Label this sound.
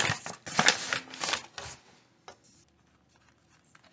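paper bag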